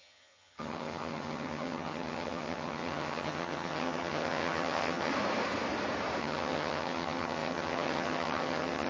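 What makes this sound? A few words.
ambient noise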